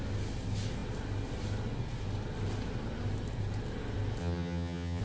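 A steady low mechanical hum, like a motor running, with a low throb that swells and fades unevenly.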